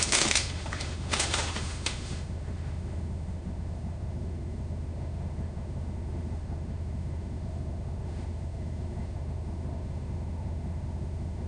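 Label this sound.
packaging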